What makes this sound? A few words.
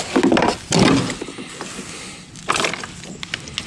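kayak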